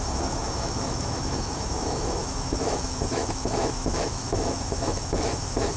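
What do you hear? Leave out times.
Chalk pastel rubbed across drawing paper in soft scratchy strokes, with scattered light ticks, over a faint steady high-pitched whine.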